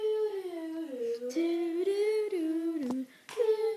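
A girl humming a wordless tune in long held notes that glide up and down, with a short break and a sharp tap about three seconds in.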